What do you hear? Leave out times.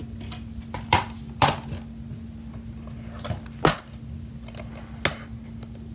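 Plastic DVD cases being handled.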